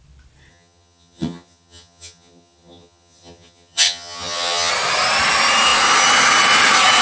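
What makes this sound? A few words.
heat gun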